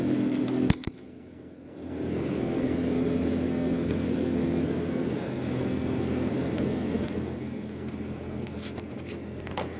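A steady machine hum with low droning tones, dropping away briefly just after a sharp click about half a second in, then returning. A few light clicks and taps near the end.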